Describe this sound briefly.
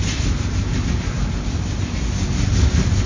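Oil pastel scrubbing across brown kraft paper taped to a wall, in a fast run of short colouring strokes.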